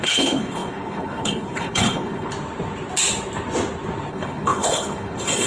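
Eating sounds at a meal: about five short, sharp crunches and clicks from food and a spoon on a plate, spread a second or so apart, the loudest about two and a half seconds in, over a faint steady hum.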